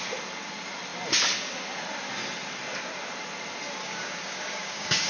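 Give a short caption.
Automatic cup filling and sealing machine running.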